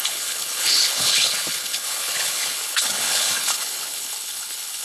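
Matches being struck on a matchbox: a scratch and brief flaring hiss about a second in, then a single sharp click about three seconds in, over a faint hiss.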